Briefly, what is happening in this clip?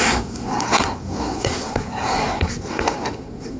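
Irregular light clicks and taps, about a dozen scattered through, from fingers tapping and handling a phone while working its touchscreen, over a faint steady hum.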